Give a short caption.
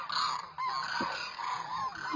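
A large flock of demoiselle cranes calling, many overlapping honking calls without a pause.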